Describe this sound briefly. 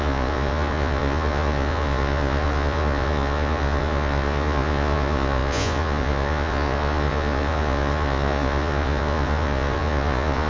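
Steady, unchanging drone of running machinery with a low hum, and a few faint metallic clicks and taps over it.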